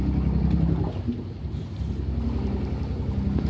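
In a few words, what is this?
boat engine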